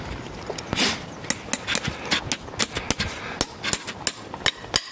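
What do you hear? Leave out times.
Farrier's hammer tapping horseshoe nails into a steel shoe on the hoof.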